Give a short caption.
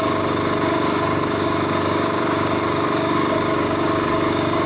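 Leybold DIVAC 2.2L diaphragm vacuum pump running steadily, with an even mechanical hum as it pumps down the vacuum chamber.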